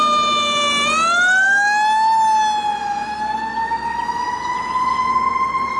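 Ladder fire truck's siren wailing in a slow sweep: the pitch sinks slightly, rises about a second in, dips, then climbs slowly, with the truck's engine rumbling beneath. The sound cuts off suddenly near the end.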